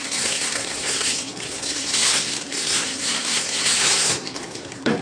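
Plastic bubble wrap crinkling and rustling as it is handled and pulled off a camera battery charger. The crackling goes on for about four seconds, then dies down.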